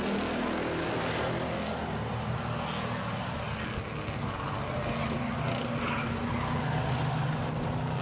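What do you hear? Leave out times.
A pack of hobby-class stock pickup trucks racing around an oval track, many engines running hard together, their pitch rising and falling as the trucks pass.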